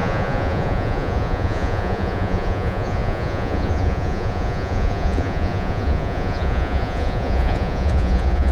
Ta'Zuta quarry, Dingli, Siġġiewi, Malta - quarry ambience
Ta'Zuta quarry, operates a ready mixed concrete batching plant and a hot asphalt batching plant, ambience from above
(SD702, DPA4060)